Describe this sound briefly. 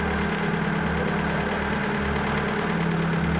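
Road roller's engine running steadily, with a low, uneven throb underneath.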